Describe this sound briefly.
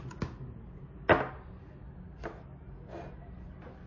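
Objects being handled and set down on a tabletop.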